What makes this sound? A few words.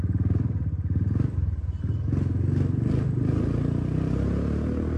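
motorcycle engine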